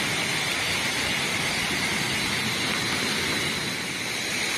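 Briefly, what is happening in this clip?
Steady rushing of a flooded river: an even hiss with a faint, steady high tone running over it.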